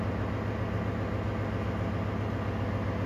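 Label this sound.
engine room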